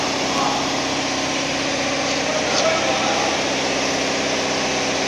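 Omni 6090 CNC router running with a steady hum and one constant tone, its spindle spinning after the cut in 18 mm MDF.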